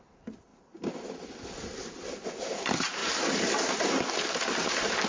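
Toboggan sliding fast down icy, crusty snow: a rough scraping hiss that starts about a second in and grows louder, with a sharp crack about three seconds in as it smashes through wooden frames.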